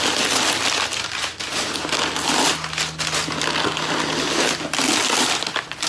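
Crumpled paper stuffing crinkling and rustling as it is pulled out of a leather purse, a continuous crackle that gets a little louder near the end.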